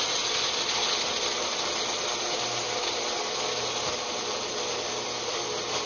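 Magic Bullet personal blender running steadily with its cup held down, blending chopped beets, apple juice and shake powder.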